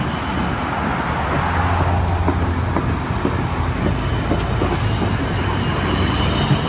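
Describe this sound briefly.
Siemens Combino tram running along its track: a steady low hum and rumble of wheels on rail.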